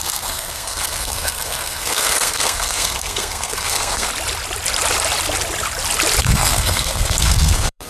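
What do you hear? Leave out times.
Small lake waves lapping and trickling among flat shoreline rocks.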